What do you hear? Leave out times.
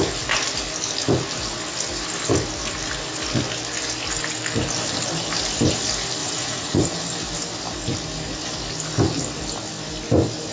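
Cornflour-coated onion slices deep-frying in hot ghee: a loud sizzle as the onions hit the fat, easing off gradually.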